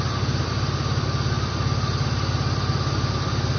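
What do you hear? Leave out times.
A 1994 Chevrolet S10 Blazer's 4.3 V6 with CPI spider injection idling steadily through true dual exhaust with Cherry Bomb mufflers. It holds an even idle without cutting out, now that the spider injector has been replaced.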